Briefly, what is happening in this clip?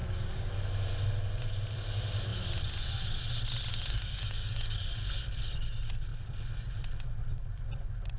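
Car driving: a steady low rumble of engine and road noise.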